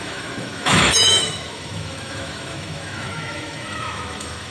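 A stainless steel bowl knocks once about a second in, with a short metallic ring, while grated butter is shaken out of it onto rolled dough.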